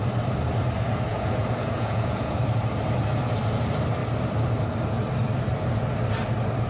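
Vishal 435 combine harvester running steadily while harvesting a standing crop: a continuous low diesel engine drone with the rumble of its machinery.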